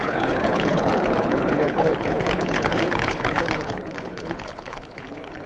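Crowd noise from a cricket ground's stands, an even wash of voices with faint clapping, fading away over the last couple of seconds.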